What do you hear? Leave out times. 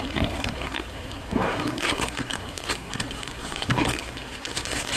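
A cat shifting and rubbing against plastic air-pillow packing and the cardboard box: irregular spells of crinkling, rustling and scraping with quieter gaps between.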